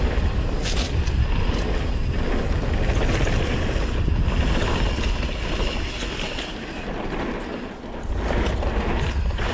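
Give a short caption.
Wind buffeting the microphone of a camera on a mountain bike descending a downhill trail, over tyre noise on dirt and scattered knocks and rattles from the bumps.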